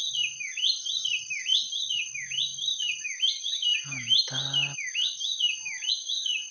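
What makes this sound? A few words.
babbler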